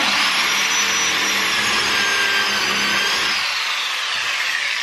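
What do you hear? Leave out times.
Corded electric drill boring pocket holes into 3/4-inch plywood through a Kreg pocket-hole jig, in two long runs with a brief pause between.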